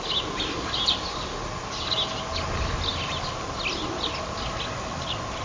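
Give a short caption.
A flock of house sparrows chirping, with many short, high chirps overlapping at an uneven pace.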